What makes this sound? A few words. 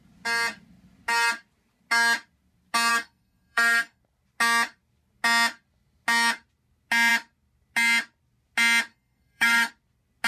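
fire alarm horn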